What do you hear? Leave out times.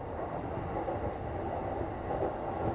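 Saikyō Line electric commuter train running, heard from inside the train: a steady rumble of wheels on rail with scattered clicks over rail joints and points.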